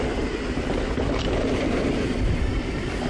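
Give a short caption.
Mountain bike riding fast down a dry dirt trail: a steady rush of tyre noise and wind rumble on the camera mic, broken by several sharp knocks and rattles from the bike as it hits bumps.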